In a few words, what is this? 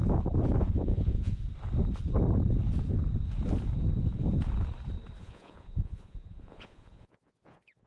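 wind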